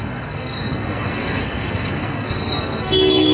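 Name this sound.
vehicle horn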